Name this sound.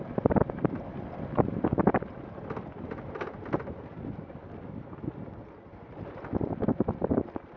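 gravel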